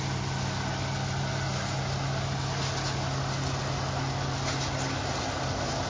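Eicher tractor engine running steadily under load, driving a PTO-powered groundnut thresher. The thresher's drum and blower run with it as one steady, unbroken low hum.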